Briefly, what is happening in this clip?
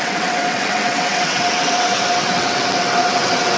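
PKP Intercity EU44 Husarz (Siemens Taurus) electric locomotive hauling passenger coaches past along the platform track: a rushing rumble of wheels on rail with a steady high whine.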